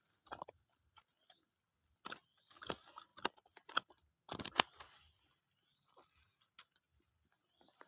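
Hands handling fishing gear among dry grass and leaf litter: scattered sharp clicks, crunches and rustles, thickest in the middle and thinning out in the last few seconds.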